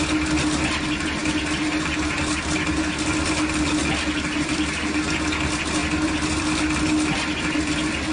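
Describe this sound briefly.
Large toolchanger 3D printer printing fast: stepper motors driving the print head in quick moves, with a steady hum and the even rush of its fans.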